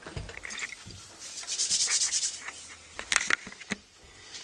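Handling noise: cloth rubbing and rustling against a handheld camera, with a few sharp clicks about three seconds in.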